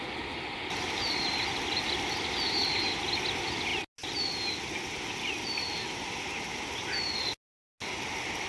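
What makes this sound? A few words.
birds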